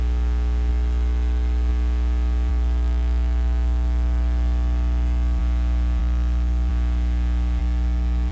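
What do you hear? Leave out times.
Steady electrical mains hum with a buzzy stack of higher overtones over a faint even hiss.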